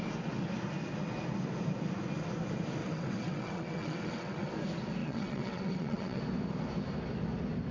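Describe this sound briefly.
Boeing C-17 Globemaster III's four Pratt & Whitney F117 turbofan engines running loud as the transport jet flies a low pass overhead, a steady high whine riding over the rushing jet noise.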